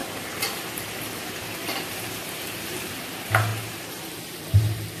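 A puri deep-frying in hot oil in a kadai, a steady sizzle as it is pressed down with a slotted metal spoon. A few sharp clicks sound over the sizzle, with two louder knocks in the second half.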